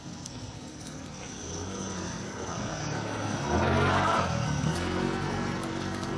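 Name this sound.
vehicle engine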